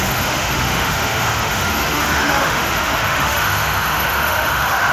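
Steady din of a busy open-air market with a low traffic rumble. A faint high steady tone comes in about halfway through and holds.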